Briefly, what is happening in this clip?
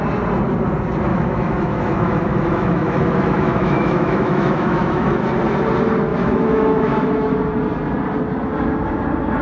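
Twin-engine Boeing 777 jet on approach with its landing gear down, passing low overhead.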